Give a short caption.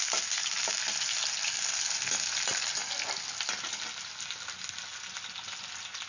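Chopped onion sizzling in hot oil in a steel kadhai, with sharp clicks and scrapes as a metal spatula stirs it.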